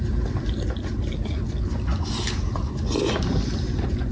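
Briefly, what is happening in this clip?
A person chewing a mouthful of fish and plantains, with many small wet clicks and smacks of the mouth.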